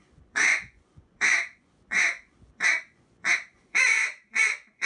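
Come Back Calls Hail Storm single-reed mallard duck call blown in a string of about eight separate quacks, each a short loud note, coming slightly quicker toward the end.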